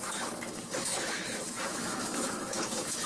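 Wire whisk stirring a thick melted chocolate and butter mixture in a stainless steel pot: a soft wet scraping, with a few light clicks of the whisk against the pan.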